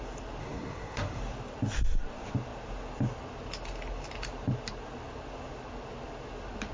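Small clicks and taps of a tiny glass bottle charm and craft supplies being handled and set down on a cutting mat, with one heavier thump about two seconds in, over a steady background hiss.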